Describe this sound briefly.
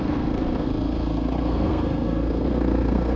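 Honda XR650R dirt bike's big single-cylinder four-stroke engine running steadily while riding along.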